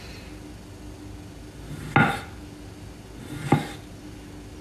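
A kitchen knife slicing through a tomato, its blade knocking on the wooden cutting board twice, about a second and a half apart.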